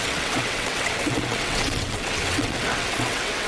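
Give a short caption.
Scania City Wide bus driving in heavy rain, heard from the driver's cab: a steady low engine and road hum under a hiss of rain and wet-road spray.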